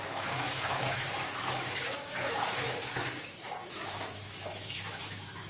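Wet clothes being washed and rinsed by hand: water splashing and sloshing, with uneven surges as the sodden fabric is worked and water is poured.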